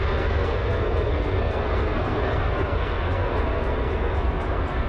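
Boeing 767-300 freighter's twin jet engines running at high power on the takeoff roll, a loud steady low rumble as the aircraft moves away down the runway.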